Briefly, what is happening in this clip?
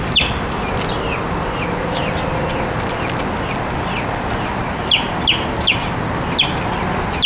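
Baby chicks peeping.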